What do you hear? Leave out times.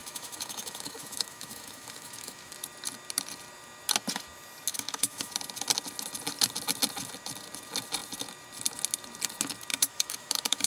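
Screws being driven back into a Class D amplifier board: a run of light, irregular clicks and taps from the screwdriver and small metal parts.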